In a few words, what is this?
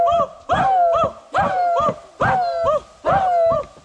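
chanting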